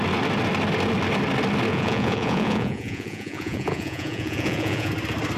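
Labamatic 6.5 kg washing machine switched on and running with a loud, steady, dense mechanical noise that dips briefly a little past halfway. The machine is noisy and turns slowly, a fault the technician traces to its gearbox.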